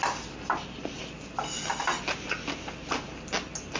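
Wooden chopsticks clicking and scraping faintly against a pot of ramyeon as noodles are picked up: a dozen or so light, irregular taps.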